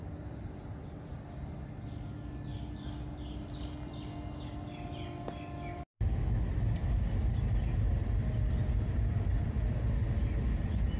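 Railway station ambience: a steady low hum with a run of quick bird chirps. After a cut about six seconds in, a louder, steady low rumble takes over.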